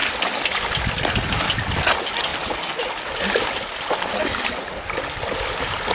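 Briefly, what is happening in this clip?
Shallow river flowing over rocks, with feet and bicycle wheels splashing through the water as people wade across.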